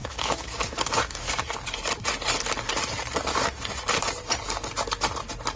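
Paper banknotes, a wad of one- and two-dollar bills, rustling and crinkling as they are flipped through by hand: a quick, irregular run of crisp flicks.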